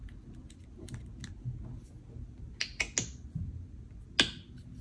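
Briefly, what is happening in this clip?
Small plastic LEGO pieces clicking and tapping as they are handled and snapped into place. Faint scattered ticks.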